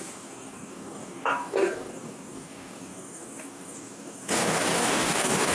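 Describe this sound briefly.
A pressurised jet hissing in two long bursts.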